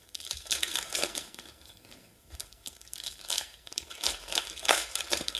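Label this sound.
card pack wrapper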